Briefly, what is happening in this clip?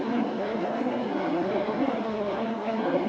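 Tatra T6A5 tram running through a tunnel: a steady, continuous rumble of wheels on rails and running gear.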